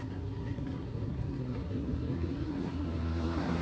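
Diesel engine of a 2008 FAW four-axle truck idling with a steady low rumble, growing louder toward the end.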